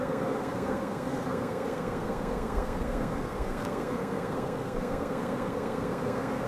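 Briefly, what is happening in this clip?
Steady buzz of a honey bee colony working the comb of a Flow Hive super, the hum of a strong colony building up for the spring nectar flow.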